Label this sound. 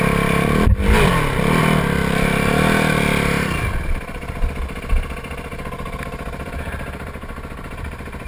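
dirt bike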